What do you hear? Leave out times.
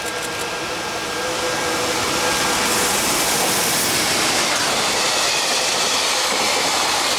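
Electric freight train led by a JR Freight EF210 locomotive passing at speed. It grows louder as it approaches with a steady whine.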